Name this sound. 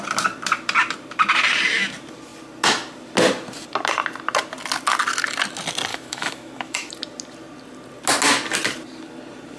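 pouring water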